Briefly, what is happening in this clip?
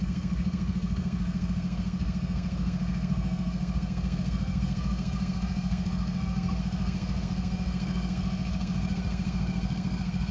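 Diesel-electric locomotive idling steadily, its engine holding an even low hum with a constant pitch.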